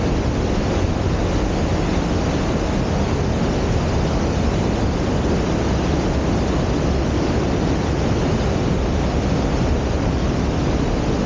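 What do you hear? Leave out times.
Mountain creek rushing through a narrow rock gorge: a loud, steady wash of water noise that stays unchanged throughout.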